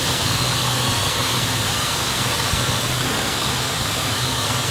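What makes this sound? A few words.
running water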